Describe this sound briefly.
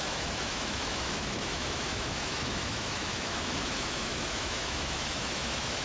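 Seljalandsfoss waterfall pouring down close by, a loud steady rush of falling water.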